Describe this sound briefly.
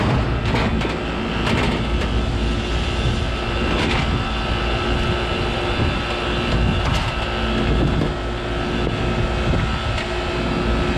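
Carrier rooftop packaged air-conditioning unit running steadily, its compressor and condenser fan forced on with the open low pressure switch jumped out at the control board.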